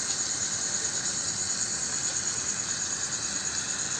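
Hot oil with onions and spices steadily sizzling in a miniature steel pot.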